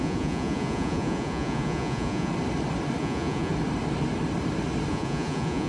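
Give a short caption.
Aircraft turbine engines running steadily on the ground: an even, loud rush of engine noise with steady whining tones over it.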